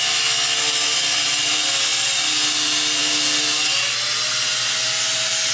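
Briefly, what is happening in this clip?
Corded angle grinder spinning at speed and grinding metal, a steady motor whine under a loud, high-pitched rasp.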